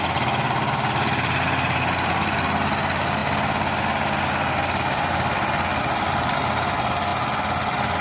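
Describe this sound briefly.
Swaraj tractor diesel engines running hard under load while one tractor tows a stuck tractor and loaded trailer out of the mud.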